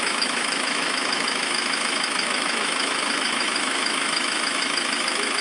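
Diesel engine of a new Huaxia TE454 compact tractor idling steadily.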